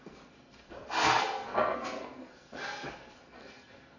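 A man breathing hard and forcefully through his nose and mouth while bracing under a heavy barbell before a squat. There are three sharp breaths, the loudest about a second in and a weaker one near the end.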